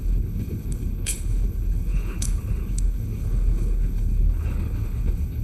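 Small neodymium disc magnets snapping onto a speaker's ring magnet, four sharp clicks in the first half.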